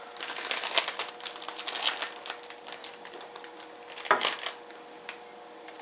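Plastic chip bag crinkling and crackling as it is torn open and handled, in quick irregular crackles with one louder rustle about four seconds in.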